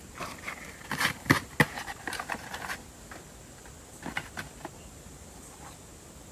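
Dry sticks and twigs being handled: a run of sharp clicks and clatters about half a second in, two of them much louder, then a few lighter clicks around three and a half seconds in, over near silence.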